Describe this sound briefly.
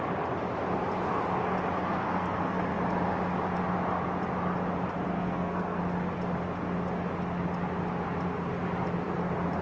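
Road traffic noise.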